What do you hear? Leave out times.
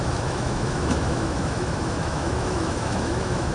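Steady rumbling wash of a boat under way: engine noise mixed with rushing water and wind, with no sudden events.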